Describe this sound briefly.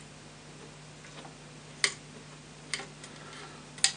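Sharp clicks and taps from a 3D-printed plastic model locomotive chassis, fitted with metal wheels and connecting rods, being handled and turned over.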